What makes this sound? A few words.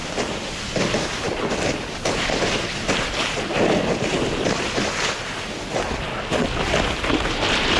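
snowboard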